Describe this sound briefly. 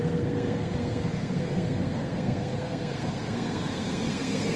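PKP Intercity EP09 electric locomotive and its passenger coaches running along the platform.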